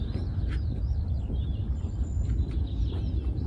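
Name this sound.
bird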